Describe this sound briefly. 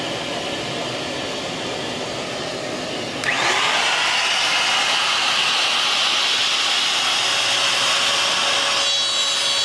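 Shop vacuum running steadily.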